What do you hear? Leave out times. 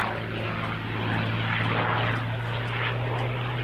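Hawker Hurricane's Rolls-Royce Merlin V12 engine running hard as the fighter flies aerobatics overhead. Its pitch and loudness rise and fall with the manoeuvres.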